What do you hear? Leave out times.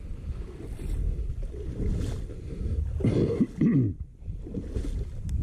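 Wind buffeting the camera microphone as a low, uneven rumble that grows louder, with water sloshing in the shallow marsh.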